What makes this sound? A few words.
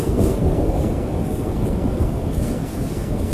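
thunder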